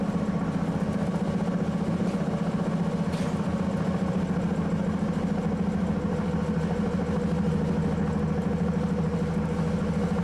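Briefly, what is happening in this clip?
ZiU-682 trolleybus running, heard from inside.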